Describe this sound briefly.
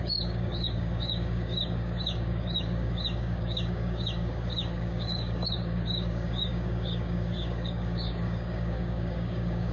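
Domestic chick peeping in distress while held in a South American rattlesnake's bite.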